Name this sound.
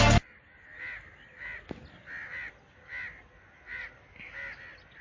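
birds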